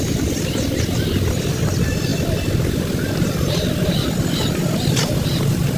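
Outdoor park ambience: a steady low rumble, with small birds chirping now and then.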